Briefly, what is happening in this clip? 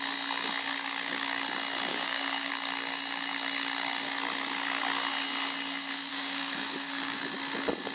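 700-size radio-controlled helicopter in flight.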